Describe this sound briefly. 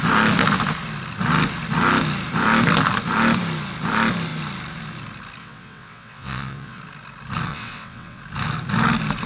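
Mercedes-AMG GT's 4.0-litre twin-turbo V8 through a Stanic Performance exhaust, revved in the stationary car.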